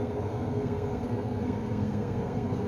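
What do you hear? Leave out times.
Steady low rumbling hum of a gas stove burner under a pot of soup at a rolling boil.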